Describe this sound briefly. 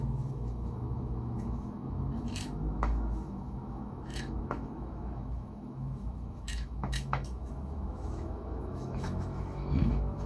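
Hard plastic parts of a dismantled Dyson V6 cyclone assembly being handled and set down on a workbench: scattered sharp clicks and knocks over a low background hum.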